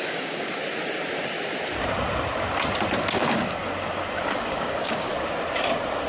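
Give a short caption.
Steady rush of a flowing stream.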